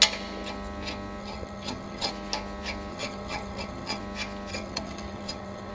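A wrench clicking repeatedly, about three times a second, as it tightens a hydraulic hose fitting on a valve block. A steady electric hum runs underneath throughout.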